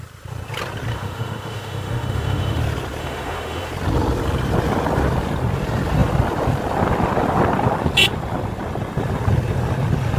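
Motorcycle riding along a road: engine rumble mixed with wind buffeting the microphone, getting louder about three and a half seconds in. A brief high-pitched blip sounds about seven and a half seconds in.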